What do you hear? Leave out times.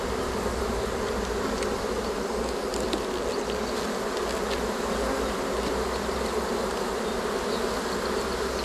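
Honeybees buzzing steadily in a dense, even hum from a colony swarming over opened hive frames.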